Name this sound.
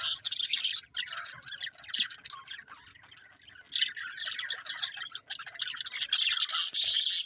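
budgie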